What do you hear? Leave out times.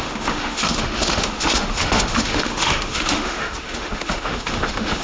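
Enduro mountain bike ridden fast down a steep, rough trail of roots and rocks: the bike clatters and rattles continuously over the bumps, with a steady low rumble underneath.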